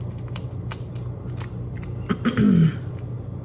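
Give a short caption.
A person chewing and biting into head-on shrimp, with scattered crunchy clicks over a steady low hum.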